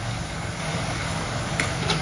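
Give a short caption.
Food frying in a pot on a gas stove over a steady low hum.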